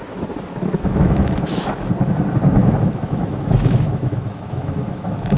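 Thunderstorm: deep thunder rumbling and rolling in swells over the steady hiss of rain.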